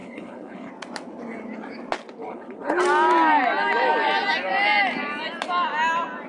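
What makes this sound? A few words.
softball bat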